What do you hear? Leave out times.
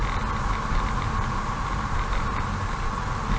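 Car driving slowly, its engine and tyre noise steady as heard from inside the cabin, with a few faint clicks.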